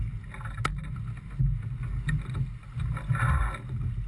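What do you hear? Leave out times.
A J/24 sailboat sailing hard upwind through choppy sea: a steady low rumble of wind buffeting the microphone, with water rushing and splashing along the hull and scattered sharp knocks.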